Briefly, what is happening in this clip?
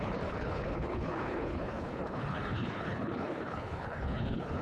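Jet airliner engines running at low taxi power: a steady rumble and roar.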